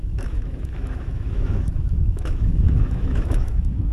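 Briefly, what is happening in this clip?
Wind buffeting an action camera's microphone while a mountain bike rolls down a trail, a loud rumble broken by sharp knocks and rattles.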